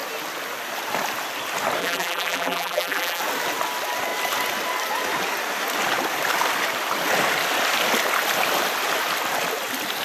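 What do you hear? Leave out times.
Shallow river water rushing steadily over stones around a bamboo raft as it is poled downstream.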